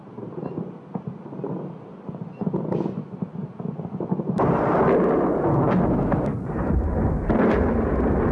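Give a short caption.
Explosions from the bombardment of a city.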